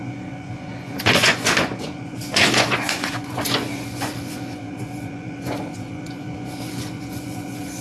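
Steady electrical hum with a few faint whining tones, broken by two short bursts of clattering, rustling handling noise about a second and a half and three seconds in, then a few lighter ticks.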